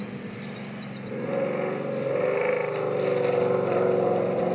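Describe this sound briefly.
Off-road rally cars' engines revving and accelerating hard.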